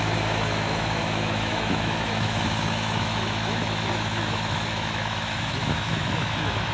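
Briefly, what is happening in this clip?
Farm tractor's diesel engine running steadily while pulling a harrow through tilled soil.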